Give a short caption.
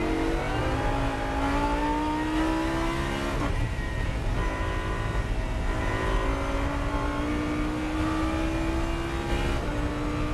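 Lamborghini race car's V10 engine at full throttle, heard from inside the cockpit. It pulls up through the gears with a climbing pitch that drops at each upshift.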